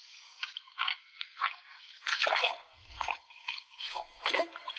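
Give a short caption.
Shallow rock-pool water splashing and sloshing in irregular bursts as a hand net is worked through it.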